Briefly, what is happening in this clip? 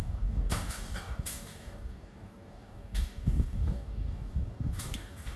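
Wind gusting on the microphone.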